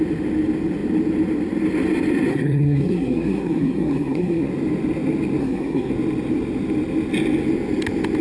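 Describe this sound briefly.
Muffled underwater hum of a fishing boat's engine heard through a camera housing while a lampara net is being fished.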